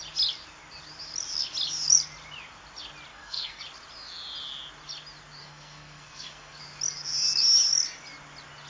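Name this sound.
pied flycatcher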